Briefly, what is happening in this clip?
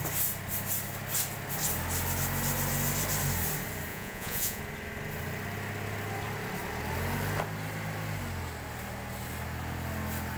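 Komatsu forklift engine running steadily.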